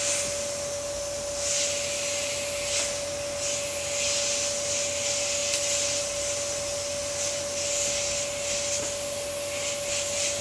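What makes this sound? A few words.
air leak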